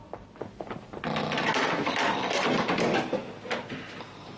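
Hurried footsteps going up a stairwell: a run of irregular knocks and scuffs, sparse at first and thicker from about a second in.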